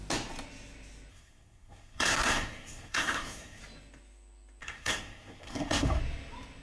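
Philips N2405 cassette recorder's piano-key transport controls and eject mechanism: a click as playback is stopped, then a louder clunk and rattle as the cassette door springs open, followed by a few smaller clicks as the cassette is handled.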